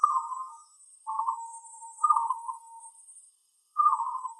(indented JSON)
{
  "title": "bird in NCTU, playaround soundscape - Strange bird in NCTU Campus, playaround soundscape",
  "description": "This piece is my first practice in the Soundscape course conducted by sound artist Liu, Pei-wen in Playaround workshop, 2008.",
  "latitude": "24.79",
  "longitude": "121.00",
  "altitude": "87",
  "timezone": "GMT+1"
}